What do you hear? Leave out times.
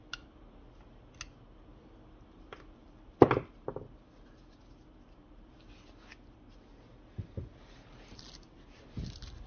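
Old gaskets being peeled and torn off a small engine's cast intake manifold by gloved hands, with scattered clicks and knocks as the metal part is handled.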